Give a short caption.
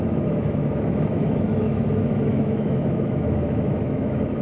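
Neoplan N 4416 Centroliner city bus heard from inside while driving: its engine hums at a steady, nearly constant pitch under the tyre and road noise.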